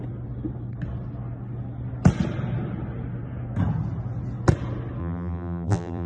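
Basketball hitting the rim and bouncing on a hardwood gym floor: five sharp thuds spaced about a second apart, the loudest about two seconds in, over a steady low hum.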